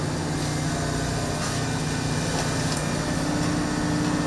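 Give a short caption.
Steady low machinery and ventilation hum aboard a drilling ship, with steady low tones.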